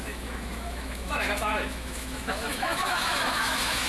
No., Jīngtóng St, New Taipei City - Small Town
Pingxi District, New Taipei City, Taiwan, 13 November 2012